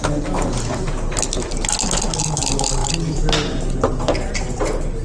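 Backgammon dice rattled in a cup and rolled out onto the board: a quick run of sharp clicks starting about one and a half seconds in, loudest around two seconds, with one more click shortly after.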